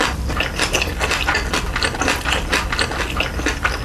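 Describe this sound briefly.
Close-miked wet chewing of steamed dumplings and cold noodles: a dense, continuous run of small moist smacks and clicks, with a few louder bites.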